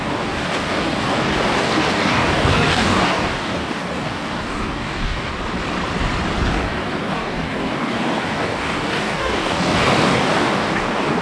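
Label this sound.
waves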